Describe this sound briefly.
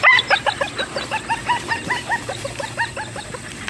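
German Shepherd puppies yipping and squealing in a rapid string of short, high calls, several at once.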